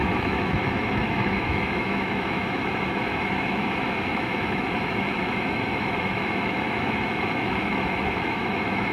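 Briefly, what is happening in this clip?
Brazing torch flame rushing steadily as it heats a copper refrigerant-line joint on a dead air-conditioner compressor until the braze melts, to unsolder the line.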